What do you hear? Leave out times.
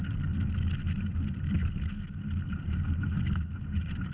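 Soapbox cart rolling fast downhill on asphalt, heard from a camera fixed to the cart: a continuous low rumble of the wheels and chassis on the road, with frequent rattles and knocks.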